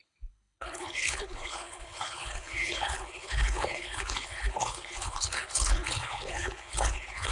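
Electric hand mixer starting about a second in and running steadily, its whisk beaters churning thick butter and banana puree into buttercream, with several sharp knocks along the way.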